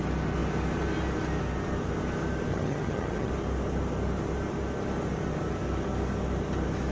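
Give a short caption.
Riding mower engine running steadily under load while pushing leaves with a front-mounted leaf plow.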